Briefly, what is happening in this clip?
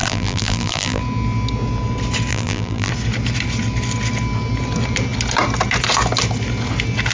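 Irregular rustling, scraping and light clicks of a plastic-looped wiring harness being pushed and pulled through by gloved hands against the transmission.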